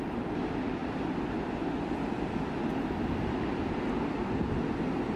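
Wind buffeting the camera microphone: a steady low noise that flickers in the bass.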